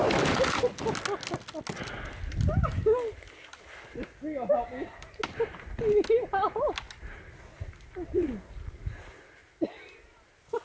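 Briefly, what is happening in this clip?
Snowshoe footsteps crunching through deep snow.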